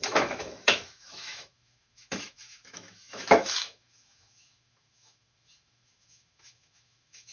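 Wooden knocks and scrapes as a clamping board and a carved wooden candlestick are handled on a workbench: a cluster of clunks and rubbing in the first second, then two sharp knocks about two and a half and three and a half seconds in, the second the loudest, then a few faint ticks.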